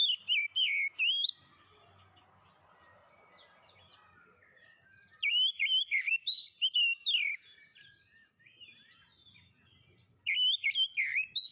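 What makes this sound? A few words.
magpie-robin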